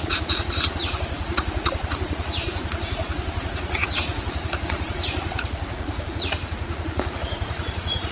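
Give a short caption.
Outdoor ambience.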